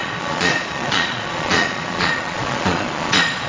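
Blacksmith's hammer striking metal on an anvil in a steady rhythm, about two blows a second, each with a short metallic ring.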